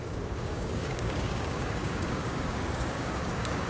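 Steady rain falling, an even hiss with scattered single drops ticking through it and a low rumble underneath.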